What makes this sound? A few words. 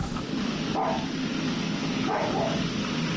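dog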